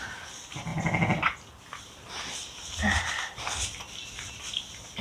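A ewe in labour gives a low, rough moan as she strains, about a second in, with a fainter sound about two seconds later. The moan comes during a difficult birth, with the lamb's head not coming out.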